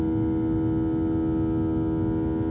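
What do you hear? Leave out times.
Inside the cabin of a Boeing 737-700 in flight: the CFM56-7B engines' steady drone, with one strong held tone and several fainter ones over a low rush of air.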